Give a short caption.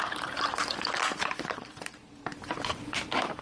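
Plastic crinkling and ice clicking as a coffee pouch and a plastic cup of ice are handled.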